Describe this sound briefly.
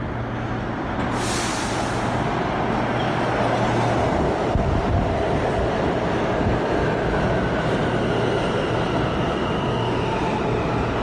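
R160 subway train pulling into an underground station.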